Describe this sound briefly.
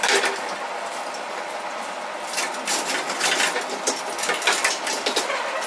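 Scattered light clicks and rustles of hands handling installation materials overhead.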